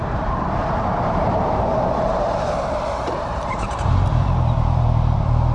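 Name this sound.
motorcycle engine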